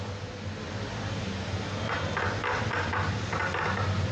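Silicone spatula stirring a thick avocado-and-egg-yolk paste in a ceramic bowl: a rapid run of short scrapes and taps against the bowl, about four a second, starting about two seconds in and lasting some two seconds, over a low steady hum.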